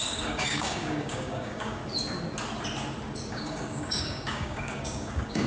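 Table tennis balls clicking on tables and bats: scattered, irregular sharp ticks, the loudest just after the start, again about a second in, and near the end, with indistinct voices underneath.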